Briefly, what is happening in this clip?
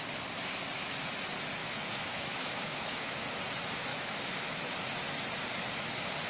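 Torrential rain pouring down in a steady, unbroken rush, falling on roofs and paving, with rainwater running down the steps.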